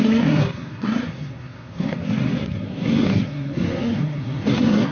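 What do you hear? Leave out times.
Half-scale monster truck's engine revving in short throttle blips, about seven in a row, each rising quickly in pitch and dropping back between them.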